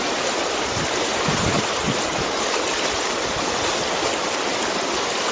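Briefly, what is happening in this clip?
Fast river water running over boulders in shallow rapids: a steady, even rush of water.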